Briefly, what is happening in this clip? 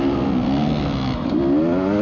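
Dirt bike engine revving up and down over and over as it is ridden hard.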